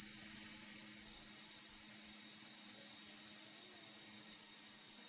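DeWalt 18V cordless drill running under load, drilling into aluminium plate, with a steady high-pitched whine that eases briefly about three and a half seconds in.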